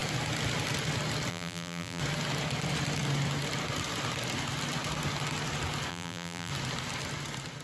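N scale model trains running on layout track: a steady whir of small locomotive motors and metal wheels rolling on the rails, with a low hum underneath. It fades out about a second before the end.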